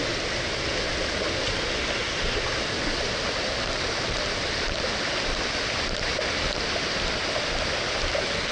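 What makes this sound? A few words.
stream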